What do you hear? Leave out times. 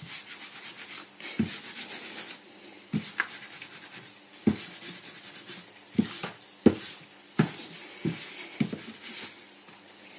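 Pastry dough being worked by hand on a floured wooden board and rolled out with a wooden rolling pin. Irregular knocks and soft thuds come as the pin and hands press and move over the dough and board.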